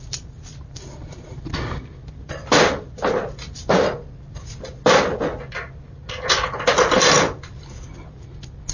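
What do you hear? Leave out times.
Steel bolts and nuts clinking and knocking against the steel frame of a folding hitch cargo rack as they are fitted through its joint bracket by hand. A series of separate sharp clinks and knocks with short rattling clusters.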